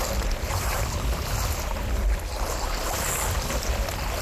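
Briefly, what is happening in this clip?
Choppy water splashing and lapping around a kayak, with gusting wind rumbling on the microphone.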